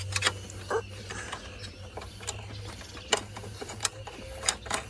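Irregular light metallic clicks and taps of hands and tools fitting nuts onto the top-mount studs of a BMW E46 front strut in the strut tower, over a steady low hum.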